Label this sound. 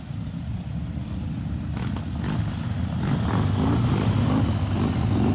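motorcycle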